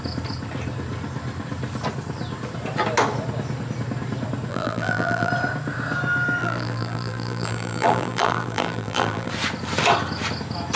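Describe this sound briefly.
Metal hand tools clinking as a wrench works the bolt of a motorcycle's rear shock absorber mounting: a few single clinks.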